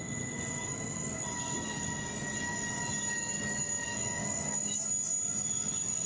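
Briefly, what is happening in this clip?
Rhaetian Railway Bernina Line train running slowly, its wheels squealing with several steady shrill tones over the rolling rumble.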